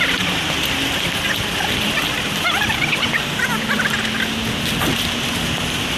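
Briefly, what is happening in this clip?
Outdoor woodland background noise with scattered short bird chirps.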